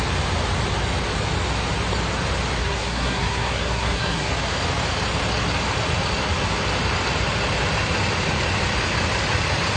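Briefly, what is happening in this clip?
Heavy tow trucks running as they pass in procession, a steady low engine sound.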